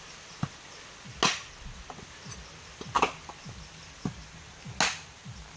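Bolo knife striking husked coconuts to split them for copra: about six sharp, separate whacks at irregular intervals, the loudest about one and a half seconds in and about five seconds in.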